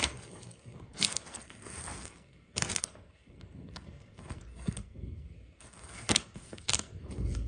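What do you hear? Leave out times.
Kitchen handling sounds of food preparation: scattered rustles, light knocks and scrapes, a dozen or so short sharp sounds spread irregularly, with a faint steady hum underneath.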